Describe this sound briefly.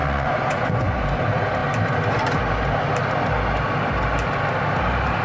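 Steady mechanical hum from a running oven.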